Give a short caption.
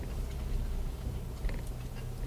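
Audi Q5 driving slowly over a rough dirt off-road track, heard from inside the cabin: a steady low engine and tyre rumble with scattered knocks and rattles as the car rides over the uneven ground.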